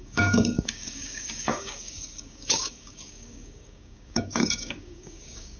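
Ceramic plates and dishes clinking and knocking as they are handled. There are a few short, sharp clinks, some with a brief ring, and the loudest comes about two and a half seconds in.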